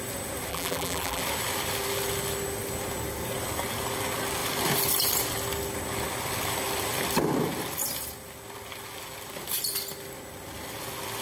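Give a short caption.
Two-shaft LDPE film shredder running steadily, its interlocking cutter discs tearing plastic film bags into flakes.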